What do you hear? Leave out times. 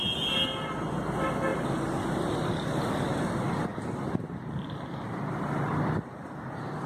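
Steady hum of city road traffic.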